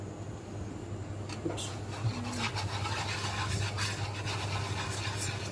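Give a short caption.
Coil whisk scraping and rubbing continuously around a non-stick frying pan as a butter-and-flour roux is stirred.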